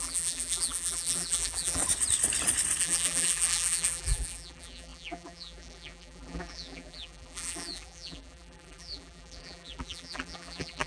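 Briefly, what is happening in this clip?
Chicks peeping: a running series of short, falling chirps.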